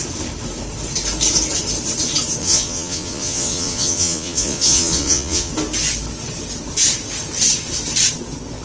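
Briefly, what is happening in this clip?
Water running and splashing at a kitchen sink, with dishes and utensils clinking and knocking now and then as things are washed.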